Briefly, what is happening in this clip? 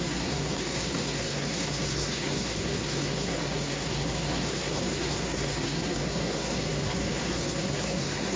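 Pressure washer running steadily, with the hiss of water jets from a rotary surface cleaner being pushed over a rubber wet pour surface.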